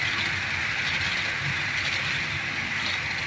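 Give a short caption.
H0-scale model train running along the track, a steady rolling, rattling whir of small wheels and motor that slowly fades as the train moves away.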